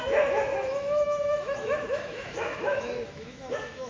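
A dog howling: one long held note, then several shorter calls that rise and fall.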